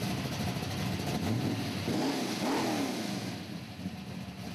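A car engine running, with a rev that rises and falls about two seconds in.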